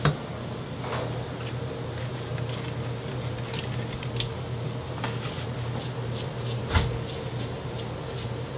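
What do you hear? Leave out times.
Dishes and a metal wire rack knocking and clattering on a stainless-steel counter.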